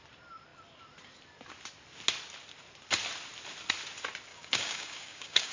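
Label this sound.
dry brush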